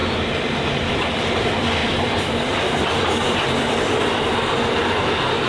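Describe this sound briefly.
Freight train's grain hopper wagons rolling past on the near track: a steady rumble of steel wheels on rail.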